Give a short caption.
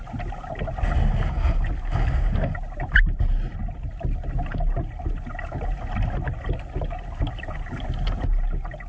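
Water sloshing and slapping against a plastic kayak's hull as it drifts on the creek current, over an uneven low rumble with many small irregular splashes and ticks.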